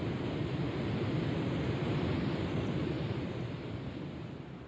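Ocean surf: a steady rushing noise of breaking waves that fades over the last second or so.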